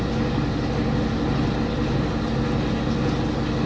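Water poured from a jug into a pan of chicken and vegetables on the stove, over a steady mechanical hum.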